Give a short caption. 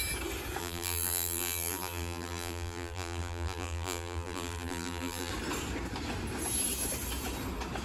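Freight train of tank cars and covered hopper cars rolling past: steady rumble of steel wheels on rail with fast clicking over the rail joints.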